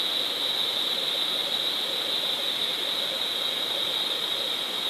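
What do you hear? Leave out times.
Steady hiss with a high thin whine from an underwater GoPro recording inside its waterproof housing.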